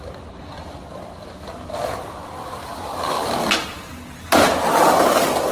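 Skateboard wheels rolling on concrete and building up, a sharp pop of the board about three and a half seconds in, then a loud hard landing smack with rolling noise after it.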